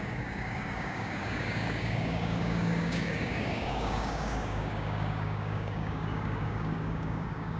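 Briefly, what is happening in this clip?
A motor vehicle passing close by.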